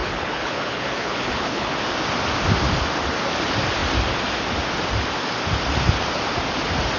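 Ocean surf washing steadily against a rocky shore, with wind buffeting the microphone in low gusts every second or two.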